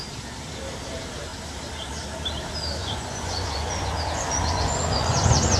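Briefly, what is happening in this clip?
Songbirds singing short repeated trilling phrases.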